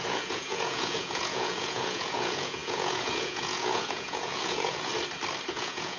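White handheld electric mixer running steadily, its beaters churning thick pumpkin bread batter in a stainless steel bowl to beat in an egg.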